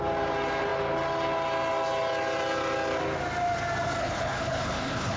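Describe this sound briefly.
Canadian Pacific diesel locomotive sounding its horn in several long blasts as it approaches. The horn's pitch falls as the locomotive passes, and the rumble and wheel clatter of the passing double-stack container cars take over.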